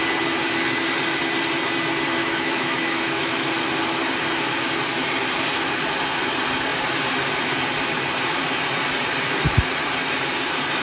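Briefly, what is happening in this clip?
Shop-vac running steadily, giving the suction for a Squeaky Clean MK3 record-cleaning machine's vacuum arm as it sucks cleaning solution off a hand-turned vinyl record.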